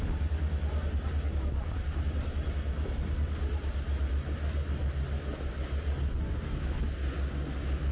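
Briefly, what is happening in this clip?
Steady, loud wind noise buffeting the microphone aboard a small motorboat under way at sea, over the sound of water rushing past the hull and the boat's engine.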